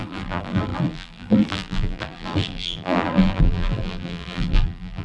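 Handling noise as a small microwave oven is lifted and set onto a wooden shelf: irregular knocks, bumps and scrapes.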